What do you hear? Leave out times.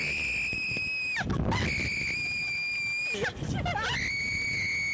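Teenage riders on a Slingshot reverse-bungee ride screaming.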